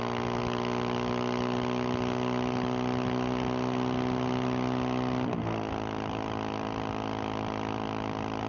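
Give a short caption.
2021 Husqvarna 701 Supermoto's single-cylinder engine through its Wings aftermarket exhaust, pulling at highway speed over a steady rush of wind and road noise. The engine note climbs slowly.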